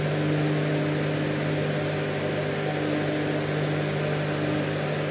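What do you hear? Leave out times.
Steady low electrical hum, like a running appliance or mains hum.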